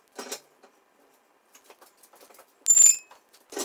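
A small metal object, such as a tool, strikes the concrete floor about three seconds in with a sharp clink and a brief, high ring. It sits between two softer scuffs of handling on the floor.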